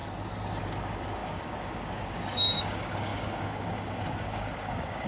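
Class 47 diesel locomotive's Sulzer V12 engine idling with a steady low drone. A short, high-pitched whistle sounds once about two and a half seconds in.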